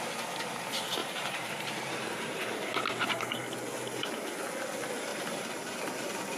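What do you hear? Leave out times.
Model railway train running on the layout: a steady whirr of the locomotive motor and wheels on the track.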